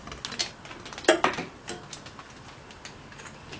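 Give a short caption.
Irregular small clicks and knocks of test gear being handled on a workbench.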